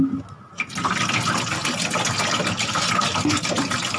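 Water poured from a plastic bottle through the side inlet into the water tank of a Dawa AC-3000 air cooler, a steady pouring and splashing that begins about a second in. A short, loud sound comes at the very start, before the pour.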